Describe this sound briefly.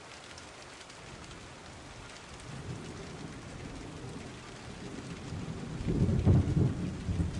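Steady rain with thunder rumbling several times.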